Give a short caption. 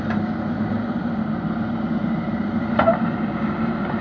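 JCB backhoe loader's diesel engine running steadily under load as it digs and loads gravel. Several sharp clanks of the steel bucket and stones sound over it.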